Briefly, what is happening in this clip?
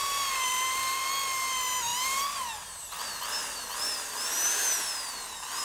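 Bosch GSB 550 corded drill's motor whining as a 12 mm wood bit bores into thick teak.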